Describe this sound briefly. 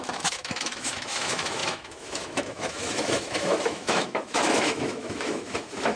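Small sheet-metal camp wood stove and its stovepipe being handled and fitted together.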